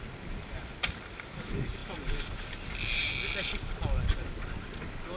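Light wind buffeting the microphone of a camera mounted aboard a small sailing dinghy, over the wash of water along the wooden hull. A short hiss comes about three seconds in.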